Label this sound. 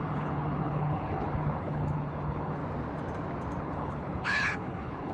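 crow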